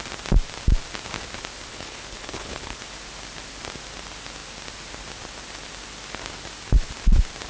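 Steady hiss of a silent film's blank soundtrack, with two pairs of short low thumps, one pair about half a second in and another near the end.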